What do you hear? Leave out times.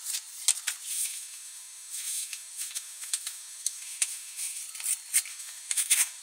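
Paper being torn by hand for a collage.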